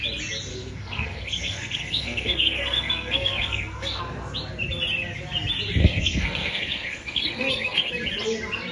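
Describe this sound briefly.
Many caged red-whiskered bulbuls singing and chirping at once in a dense, overlapping chatter.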